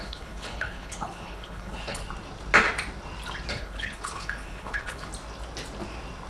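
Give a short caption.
Light clinks and knocks of hands and a metal bowl being worked in a kitchen sink while boiled cocoyam is peeled.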